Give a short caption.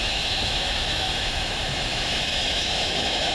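Small waves breaking and washing up on a sandy beach.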